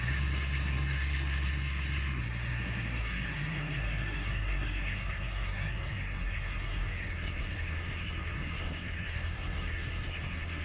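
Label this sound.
diesel engine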